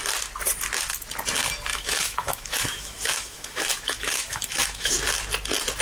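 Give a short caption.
Close-up crunching and chewing of frozen, sugar-glazed cherry tomatoes (tanghulu-style): the hard candy shell cracks in a rapid run of sharp crunches.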